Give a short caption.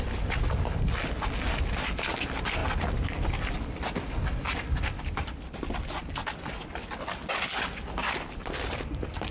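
Bare-knuckle boxers' footwork scuffing and stepping on the ground, with many scattered sharp knocks of punches, over a low steady rumble.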